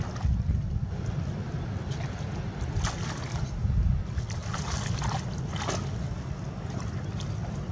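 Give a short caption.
Wind rumbling on the microphone.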